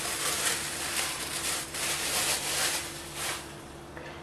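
A thin plastic bag crinkling and rustling as it is handled and crumpled, with irregular crackles; it dies away about three and a half seconds in.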